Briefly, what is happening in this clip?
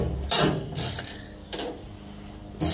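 Ratcheting combination wrench clicking as it turns a nut on a truck-bed bolt, in a few separate strokes.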